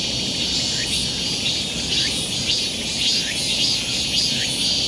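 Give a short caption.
Steady outdoor chorus of insects, high-pitched and unbroken.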